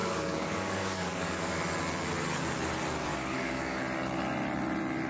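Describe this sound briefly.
A loud engine running steadily.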